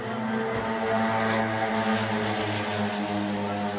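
A loud, steady engine drone that holds an even pitch with small dips and stops shortly before the end.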